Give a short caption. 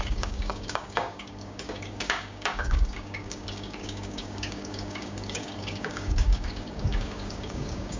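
A metal spoon stirring and clinking in a small stainless steel bowl, coating crispy deep-fried prawns in a cold sauce, with scattered light clinks and a few dull knocks. A low steady hum runs underneath.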